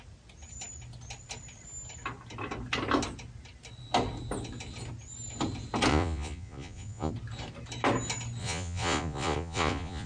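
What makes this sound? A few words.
metal siding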